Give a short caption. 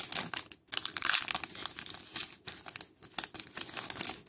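Foil wrapper of a hockey card pack being torn open and crinkled by hand.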